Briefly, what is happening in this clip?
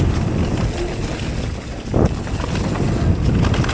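Focus Jam2 electric mountain bike rolling fast down a leaf-covered dirt trail: steady rumble of the knobby tyres on the ground and rattle of the bike, with wind buffeting the microphone. A few sharp knocks as it hits bumps.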